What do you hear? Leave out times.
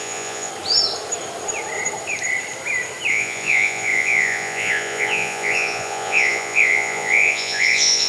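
Pale-breasted thrush singing: a long run of short, quick, varied phrases, with a steady high insect trill beneath.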